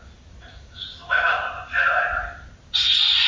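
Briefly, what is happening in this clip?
Star Wars film voices played through the small built-in speaker of a Hallmark Death Star Storyteller tree topper.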